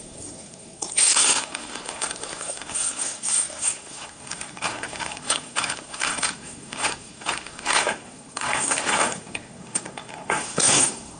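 Irregular crinkling, rustling and light clicks of food being handled in a bowl as raisins are added to a shredded-chicken salad and mixed in. There is a sharp knock about one and a half seconds in and a louder one near the end.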